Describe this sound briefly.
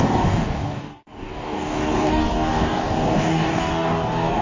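Small outboard motor on a mini speed boat running steadily at full throttle, heard with the rush of wind and water.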